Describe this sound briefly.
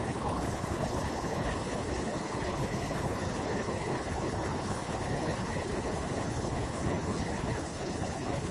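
Waterfall and white-water rapids rushing steadily, an even, unbroken hiss of falling and churning water.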